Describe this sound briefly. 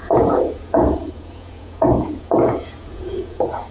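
A spatula stirring garlic and dried chillies in a frying pan of hot olive oil.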